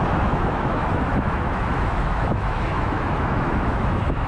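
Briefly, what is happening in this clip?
Steady rush of wind buffeting the microphone of a camera riding on a moving fat-tyre electric bike, with the low rumble of tyres on concrete underneath.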